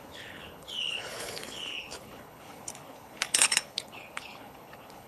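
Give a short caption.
Close-up mukbang eating sounds: wet chewing, lip smacks and crunchy bites.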